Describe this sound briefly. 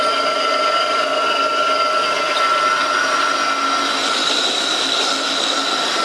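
Stainless-steel colloid mill grinding peanuts into peanut butter, its electric motor and grinding head running steadily with a high whine.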